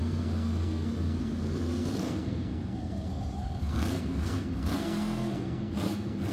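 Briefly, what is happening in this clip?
Monster truck engine running loudly and revving, its pitch rising and falling again and again as it drives about, with short bursts of harsher noise now and then.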